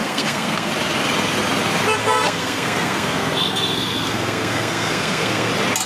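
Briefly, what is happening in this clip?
Steady roadside traffic noise from passing vehicles, with horns honking now and then and a few sharp clinks.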